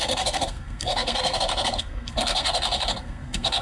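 A round metal scratcher coin scraping the latex coating off a scratch-off lottery ticket in quick back-and-forth strokes. The scratching comes in four short spells with brief pauses between them, as the coating over each prize amount is rubbed away.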